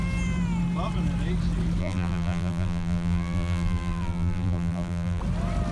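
Motorboat engine running steadily under wind and water noise while towing. Over it come several long, high cries, each sliding slowly down in pitch, from voices calling out.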